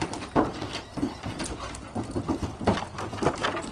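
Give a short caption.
Several dogs playing and wrestling on a wooden deck, their claws and paws clicking and knocking on the boards in quick, irregular strikes.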